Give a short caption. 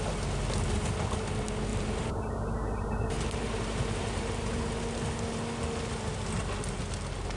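Valtra forestry tractor's diesel engine pulling steadily at a constant pitch as it hauls a loaded log trailer through mud, gradually fading as it moves away. A few sharp clicks occur along the way.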